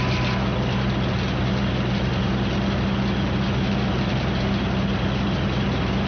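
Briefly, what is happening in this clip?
Frick circular sawmill running: a steady, loud mechanical drone from its power unit and spinning blade.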